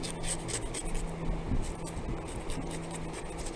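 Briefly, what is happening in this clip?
Shallow creek water trickling over rocks, with small wet splashes and handling noises as a trout is cleaned and rinsed in the stream.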